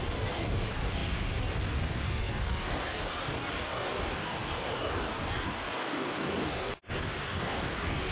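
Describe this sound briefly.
Waterfall pouring over rock into a pool, heard close up as a loud, steady rush of water with low rumbling buffeting on the microphone.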